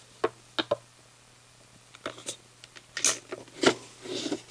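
Hard plastic clicks and knocks from a borescope's monitor being fitted onto its handle mount and handled, several single clicks with the sharpest a little past three seconds in, then a brief rustle near the end.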